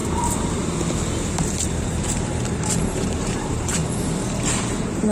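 A few light clicks over a steady outdoor background as ripe tomatoes are cut from a dried-out plant with garden scissors and handled.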